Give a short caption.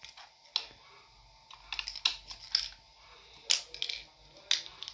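Screwdriver undoing the screws of a standing fan's plastic rear motor housing: scattered clicks, scrapes and rattles of plastic and small metal screws.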